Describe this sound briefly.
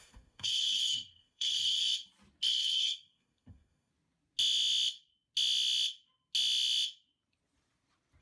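Fire alarm system sounders sounding the temporal-three evacuation pattern during a walk test.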